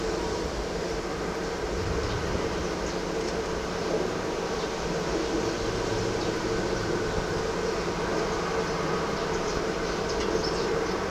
Njegoševa ulica, Maribor, Slovenia - telephone pole box
resonance inside a cable box mounted on the side of a telephone pole, captured with contact microphones